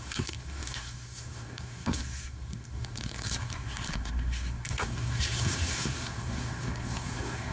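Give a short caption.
Journals being handled and flipped through by hand: covers and pages rustling, with a few sharp clicks and taps, over a low steady hum.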